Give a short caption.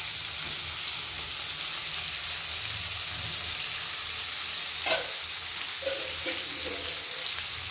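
Raw prawns sizzling in hot oil in a kadhai.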